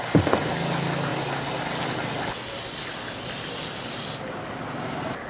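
Water jetting hard from a hose nozzle into a plastic basin and over a wooden cutting board, a steady hiss, with two light knocks about half a second in. The hiss eases off near the end.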